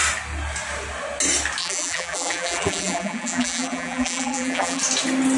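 A metal spoon stirring cumin seeds in hot oil in a kadhai (wok), scraping and clinking against the pan several times.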